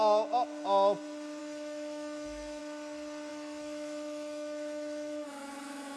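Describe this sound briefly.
150-ton hydraulic press's pump running with a steady humming whine while the ram squeezes a solid copper cylinder up to about 49 tons of force.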